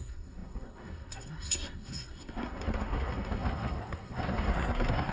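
A metal spoon clinking against a glass of tea a few times about a second in, over a steady low rumbling noise that grows louder partway through.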